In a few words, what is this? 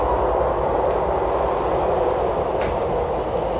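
metro train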